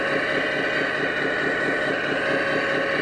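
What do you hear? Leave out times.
Scale RC Hitachi Zaxis 330 hydraulic excavator running steadily while it digs.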